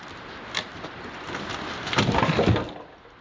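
Leaking waterfall fixture being wrenched out of a turtle tub: rough scraping and cracking with some water noise, a sharp knock about half a second in and the loudest crunching burst about two seconds in, then it falls quieter.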